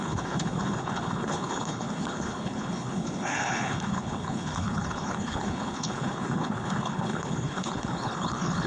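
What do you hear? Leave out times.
Steady outdoor background noise with a low rumble, broken by a few sharp clicks.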